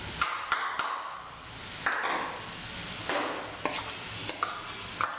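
Steel spoon tapping and scraping against a bowl and the steel pan as paste and spice powders are knocked into the vegetables, about eight light clinks, some with a short ring.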